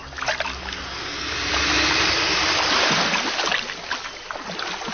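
Water sloshing at the edge of a lake where an alligator lies low: a rush of water noise that swells over the first three seconds and then drops away, over a low hum at the start.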